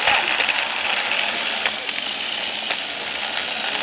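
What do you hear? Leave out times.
Motorized toy train running on plastic track, heard close up from on board: its small electric motor and gears whirring with a steady rattle, with many small clicks along the way.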